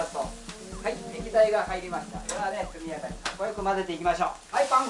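Rice sizzling as it is stir-fried in a steel wok, a metal ladle scraping and stirring through it, with a couple of sharp metal clanks of ladle on wok.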